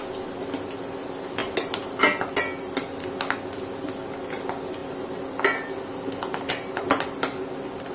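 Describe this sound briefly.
Spatula stirring in a kadhai of frying onion, peanuts and curry leaves: irregular knocks and scrapes against the pan, over a steady low hum.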